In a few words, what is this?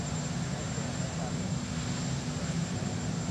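helicopter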